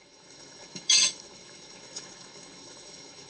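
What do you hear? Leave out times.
Moong dal with green peas simmering in an open pressure cooker, a faint steady bubbling.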